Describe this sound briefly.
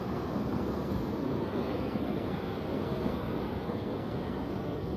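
River water rushing steadily as it pours over a concrete weir edge and runs through rocky shallows.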